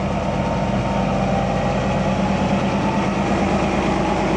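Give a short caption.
VR Class Dr16 diesel-electric locomotive's engine running as the locomotive moves slowly along the station tracks, growing louder.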